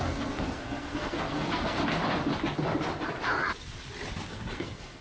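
Clattering and rumbling of hooves and boots on the floor of an aluminum livestock trailer while feeder pigs are unloaded, busiest about halfway through and easing off near the end.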